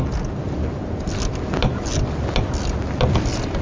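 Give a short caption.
Hand ratchet clicking as a 10 mm socket on an extension loosens the camshaft position sensor's hold-down bolt.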